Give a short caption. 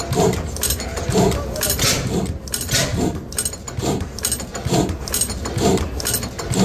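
Large Crossley Bros gas engine running.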